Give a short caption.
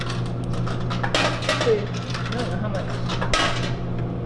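Coins being fed into a Pepsi drink vending machine, clinking and clicking through its coin mechanism in a run of short metallic sounds, over a steady low hum.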